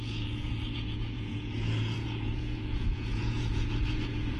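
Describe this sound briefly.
John Deere 4955 tractor's six-cylinder diesel engine running steadily under load while pulling a Krone BigPack large square baler as it presses straw bales.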